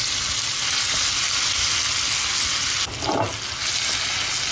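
Ground chicharrón with chile, tomato and onion sizzling steadily in hot oil in a frying pan as it is tipped in and stirred with a silicone spatula. The sizzle dips briefly about three seconds in, followed by one short knock.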